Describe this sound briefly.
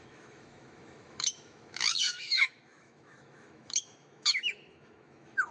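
African grey parrot calling.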